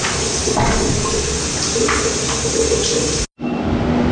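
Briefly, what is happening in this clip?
Shower water running with a steady hiss in a tiled shower room, with a few light knocks.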